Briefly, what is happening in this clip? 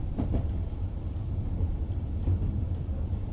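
Isumi Railway Isumi 200-series diesel railcar running along the line, heard from on board: a steady low engine and running rumble, with irregular sharp clicks of the wheels over rail joints.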